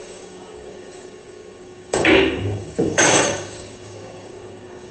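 A pool shot: two sharp clacks of billiard balls about a second apart, around two and three seconds in, the second louder, each tailing off in a short rattle as the balls roll and strike.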